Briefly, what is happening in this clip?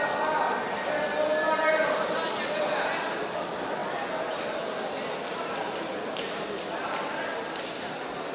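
Indistinct voices and calls echoing in a large sports hall over steady crowd chatter.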